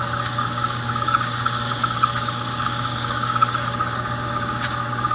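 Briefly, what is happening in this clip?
Small metal lathe running steadily, a constant low hum with a higher whine, as a razor blade held freehand scrapes against the spinning leather cue tip to trim it; a few light ticks come through.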